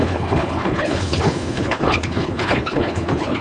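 Rapid, irregular clattering and knocking on a bamboo film set as a fight stunt is performed, as feet and bodies hit the bamboo floorboards and furniture, with a few brief shouts.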